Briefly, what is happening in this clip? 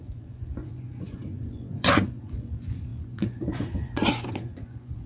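Metal spoon scraping and clinking against an aluminium wok while stirring water spinach and pork.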